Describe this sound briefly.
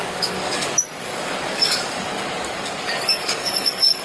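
Passenger coaches rolling past on steel rails, a steady rumble of wheels that is loudest early and slowly fades.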